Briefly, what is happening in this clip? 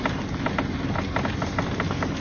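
Footsteps of a person walking on a path, a rapid irregular run of short steps and clicks over a steady low background rumble.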